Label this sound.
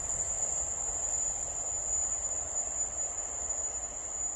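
train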